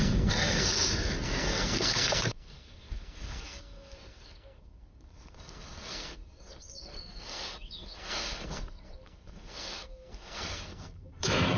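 Loud rushing noise that cuts off abruptly about two seconds in. It gives way to quiet outdoor ambience with soft rustles and a single short bird chirp. Near the end a loud burst of battlefield noise starts suddenly.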